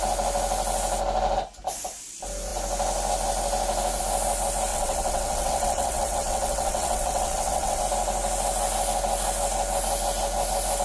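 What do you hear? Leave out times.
Small airbrush air compressor running loudly with a steady hum while the airbrush hisses out thinned acrylic paint.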